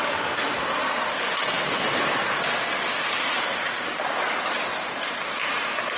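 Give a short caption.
Ice hockey play in an arena: skate blades scraping across the ice and the clack of sticks and puck over a steady hall noise.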